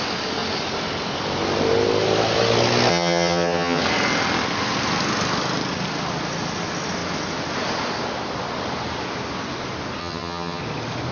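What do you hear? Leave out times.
Steady rush of road traffic.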